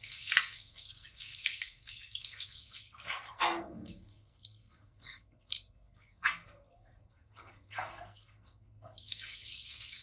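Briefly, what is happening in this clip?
Water poured from a plastic scoop over a wet baby monkey, splashing and pattering onto a tiled floor.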